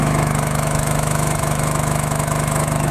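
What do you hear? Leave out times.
Motorboat engine running steadily at an even pitch, with the rush of water and wind over the moving boat.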